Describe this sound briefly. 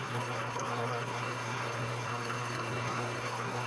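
Metal lathe running steadily, its spindle turning while a carbide-insert boring bar takes a light finishing cut inside a bore: the last pass of about seven thousandths to bring the hole to size. A steady low hum with a hiss over it, unchanging throughout.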